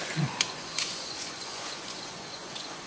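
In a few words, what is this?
food handling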